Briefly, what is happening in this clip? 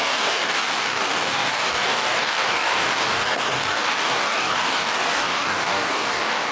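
Fountain jets spraying and splashing water into their basin, a steady rushing hiss.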